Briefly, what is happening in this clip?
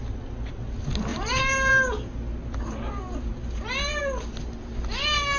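Calico cat meowing over and over.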